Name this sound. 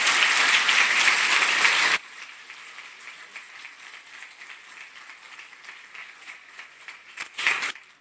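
applause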